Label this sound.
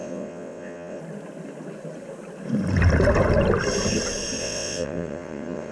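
scuba regulator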